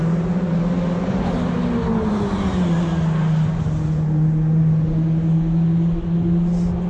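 British Touring Car Championship race cars, 2-litre turbocharged four-cylinder engines, running at speed down the circuit. The engine note drops in pitch about one and a half to two and a half seconds in as a car goes by, then holds steady.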